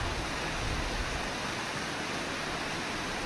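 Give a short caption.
Steady rush of river water running over rocks and riffles, with a low rumble that swells and fades.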